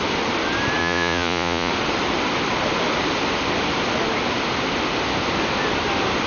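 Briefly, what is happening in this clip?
Niagara Falls rushing over its brink, with the rapids just above it: a loud, steady, unbroken roar of falling water.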